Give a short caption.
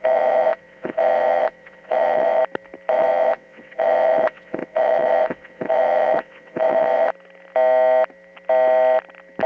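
Busy signal on a line into a Bell System 701 PBX, the talkable kind, pulsing on and off in a steady rapid rhythm over a constant low hum.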